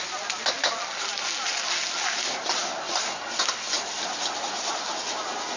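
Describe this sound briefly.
Metal ladle scraping and clanking against a wok as egg noodles are stir-fried over a high gas flame, over a steady sizzle of frying.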